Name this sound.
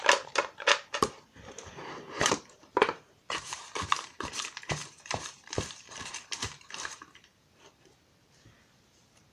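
paper slips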